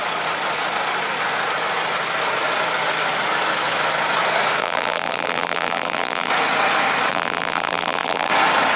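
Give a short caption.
Kubota 44-horsepower tractor's diesel engine running steadily while the tractor backs up and couples to a wing harrow.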